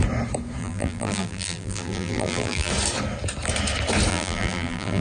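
Footsteps through loose papers and debris on a floor: irregular rustling and crinkling of paper, with a few sharper clicks and knocks, busiest around the middle and near the end.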